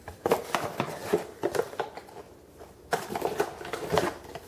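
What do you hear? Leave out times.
A plastic measuring cup scooping flour from a paper bag.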